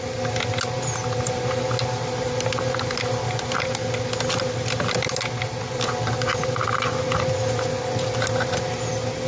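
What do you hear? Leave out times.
Irregular small plastic clicks and taps from hands unplugging and fitting a dashboard USB hub module and its connectors, over a steady faint hum.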